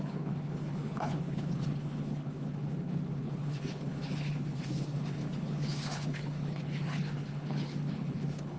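Paper leaflets and card packaging from a phone box being handled: light rustling and scraping, with a single sharp click about a second in. A steady low hum sits underneath.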